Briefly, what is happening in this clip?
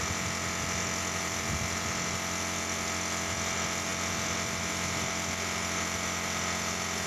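Compressed-air paint spraying: a gravity-feed spray gun hissing steadily over the running hum of an air compressor.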